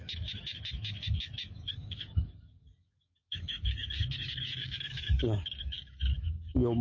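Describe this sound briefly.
A chorus of small frogs calling, heard as rapid, evenly pulsed calls with wind rumbling on the microphone.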